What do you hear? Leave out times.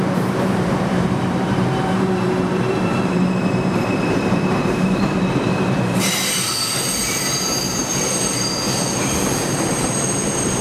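Subway train wheels squealing as the cars round a tight curve: several high squeal tones hold, fade and return over the noise of the cars.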